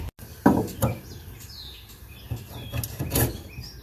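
A few separate clunks and knocks as the steering shaft is worked by hand in its new 3D-printed plastic bushing, which still has a little play. Birds chirp faintly in the background.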